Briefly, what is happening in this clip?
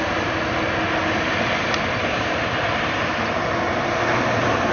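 Harbour tug's Caterpillar diesel engines running under load, a steady drone mixed with water and wind noise.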